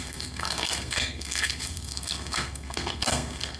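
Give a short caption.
Clear glitter slime mixed with clay and beads being kneaded and squeezed by hand, making irregular sticky pops and crackling clicks.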